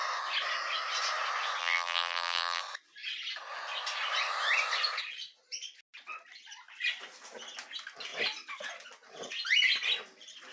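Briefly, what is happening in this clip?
Cockatiels calling almost without pause: raspy, drawn-out squawks mixed with many short chirps.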